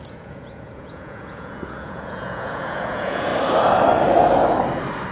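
A vehicle passing by, its noise building to a peak about four seconds in and then fading away.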